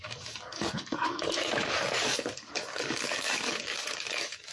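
Crinkling and rustling of a plastic sleeve of clear stamps as it is picked up and handled. It starts about a quarter of a second in and carries on as a dense crackle of small clicks.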